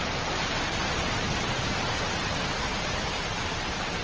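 Steady rain falling: an even hiss with no distinct drops standing out.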